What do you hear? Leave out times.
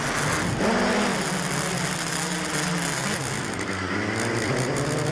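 Blade 350 QX quadcopter's four brushless motors and propellers buzzing steadily, heard through the camera mounted on the airframe, with a rushing hiss underneath.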